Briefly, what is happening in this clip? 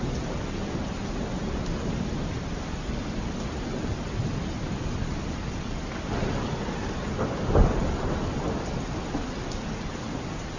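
Steady rain with thunder.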